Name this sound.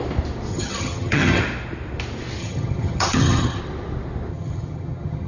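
closet door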